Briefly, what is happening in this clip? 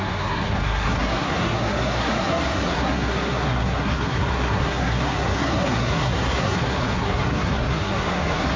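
KiHa 283 series diesel express train pulling out under full power: its diesel engines run loud and hard as the cars go by, with wheel and rail noise.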